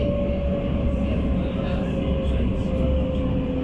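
Tram running on its rails: a steady low rumble with a thin whine that slowly drops in pitch.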